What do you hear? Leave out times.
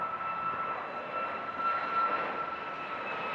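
Boeing 737-8 MAX's CFM LEAP-1B turbofan engines running at go-around climb thrust. It is a jet rumble with a high fan whine that slowly drops in pitch and fades as the airliner climbs away.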